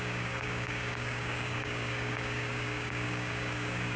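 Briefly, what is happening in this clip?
Steady electrical hum and hiss on the astronauts' open radio voice link, with about ten faint, irregular clicks and no voices.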